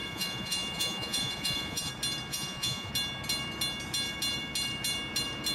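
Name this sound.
crossing bell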